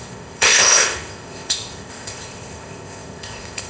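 A short clatter of a metal spoon against a ceramic mixing bowl about half a second in, then a few light clicks as the cap of a small salt container is handled and put back on.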